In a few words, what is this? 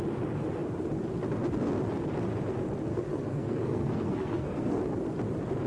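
rockfall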